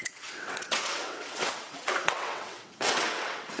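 Stiff old aircraft covering fabric crackling, with several sharp snaps about two-thirds of a second apart.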